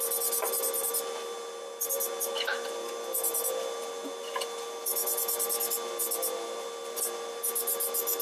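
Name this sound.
aerosol spray can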